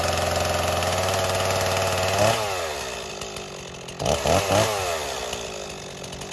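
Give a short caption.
Stihl MS260 two-stroke chainsaw being pull-started.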